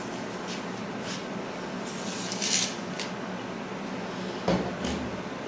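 A steady low hum of room equipment, with a few small clicks, a short scraping rustle about two and a half seconds in, and a sharper knock near the end: small handling sounds near the microphone.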